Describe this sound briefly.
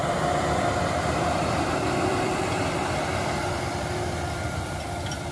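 CLAAS Axion 930 Terra Trac tractor working under load as it pulls a no-till seed drill through heavy wheat straw: a steady engine and track rumble with a thin whine that fades in and out.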